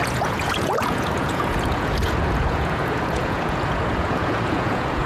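Shallow river flowing steadily over stones, with a few small splashes in the water in the first second or so.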